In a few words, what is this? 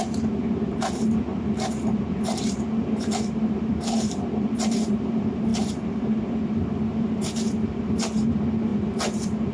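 knife chopping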